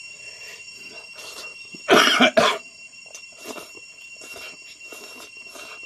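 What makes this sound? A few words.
cough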